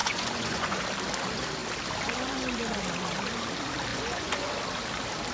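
Shallow stream flowing over rocks: a steady trickling and rushing of water.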